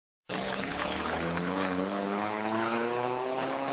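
A Ferrari sports car's engine running, starting about half a second in, its pitch climbing slowly and steadily.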